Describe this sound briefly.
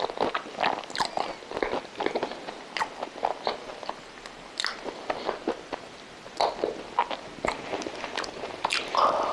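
A person chewing and eating a soft custard-filled milk roll: moist mouth and lip smacks with many quick, irregular clicks.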